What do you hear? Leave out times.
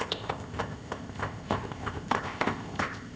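A metal spoon stirring flour into a thin potato-and-milk batter in a glass mixing bowl.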